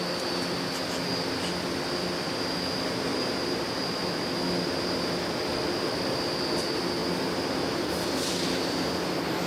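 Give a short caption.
São Paulo Metro Line 1 trains at an underground platform.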